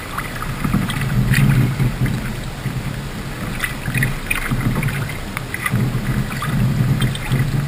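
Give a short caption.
Kayak paddle strokes in calm creek water: the blades dipping and pulling in a loose, repeated rhythm, with small splashes and drips, faint throughout.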